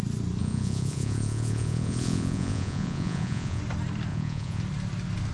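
An engine running nearby with a steady low rumble, and a short sharp noise near the end.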